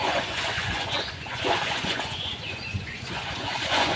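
Pond water sloshing and splashing around a man's legs as he wades through it, rising in surges about once a second with his strides. Birds chirp faintly.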